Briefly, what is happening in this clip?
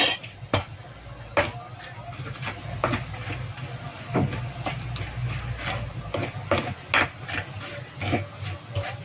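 Pestle grinding chili spice paste in a shallow cobek mortar: repeated gritty scraping and rubbing strokes.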